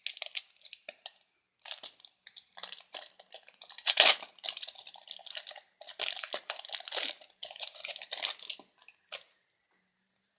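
Foil booster-pack wrapper crinkling and crackling as it is handled and torn open, in irregular bursts. The loudest crackle comes about four seconds in.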